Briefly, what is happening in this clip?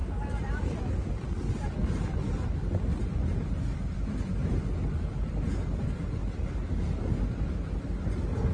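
Passenger train rolling along the track, a steady low rumble heard from an open-air car.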